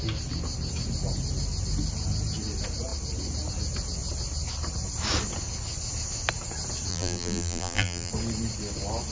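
A steady, high, finely pulsing chorus of insects from the trees. Two sharp clicks come about six and seven and a half seconds in, and faint voices are heard in the background.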